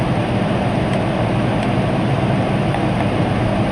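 Steady hiss and low hum of a desktop recording's microphone background noise, with two faint clicks, about a second in and about three seconds in.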